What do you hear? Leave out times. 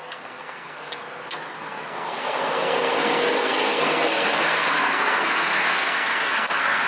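Light metallic clinks and clicks of steel head bolts and a socket wrench being handled as the bolts are threaded into a small engine's cylinder head.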